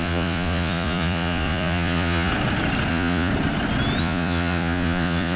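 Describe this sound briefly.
Engine of a trackless tourist road train running steadily as it drives along.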